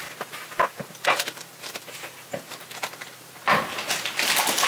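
A spatula scooping buttercream from a mixing bowl gives a few sharp taps and knocks. From about two-thirds of the way through, a plastic Ziploc freezer bag set in a glass rustles and crinkles as it is filled.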